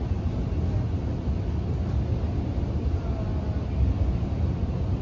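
Steady low rumble inside a CRRC Qingdao Sifang Q-Train electric multiple unit running through a tunnel, heard from inside the passenger car.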